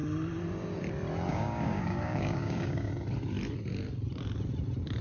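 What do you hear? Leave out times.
ATV (quad) engine running under way, its pitch rising and falling as the throttle opens and closes, with knocks and rattles from the ride.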